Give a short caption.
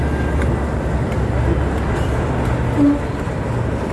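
English Electric V12 diesel engine of a Class 37 locomotive running steadily at close range, a low even engine note.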